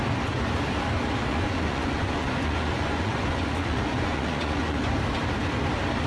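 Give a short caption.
Ride noise of a cable-drawn Doppelmayr Cable Liner people-mover car cruising along its elevated guideway, heard from inside the car: a steady rumble with a constant low hum that holds even throughout.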